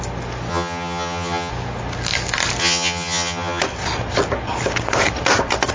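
Kitchen knife chopping garlic cloves on a cutting board: irregular sharp taps that begin about two seconds in and come quicker and louder near the end.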